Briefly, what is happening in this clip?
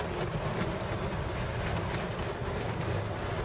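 1955 Chevrolet 3100 half-ton pickup driving, heard from inside the cab: steady engine and road noise with a whine that rises in pitch several times as the truck gathers speed.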